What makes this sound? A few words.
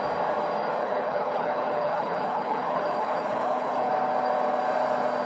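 RC excavator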